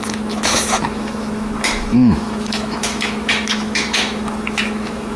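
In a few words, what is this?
chewing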